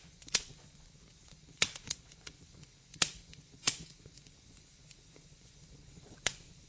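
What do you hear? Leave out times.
Wood fire in a fireplace crackling.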